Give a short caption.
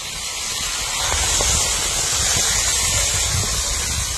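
Hot roasted potatoes, tomatoes and meat sizzling with a steady hiss as they are tipped out of a skillet onto a wooden board.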